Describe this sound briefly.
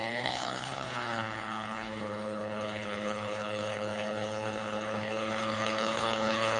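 Homemade RC boat's 21.2 cc Echo string-trimmer two-stroke engine with a straight-pipe exhaust, running at high revs.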